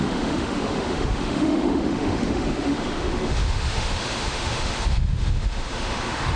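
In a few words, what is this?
ambient noise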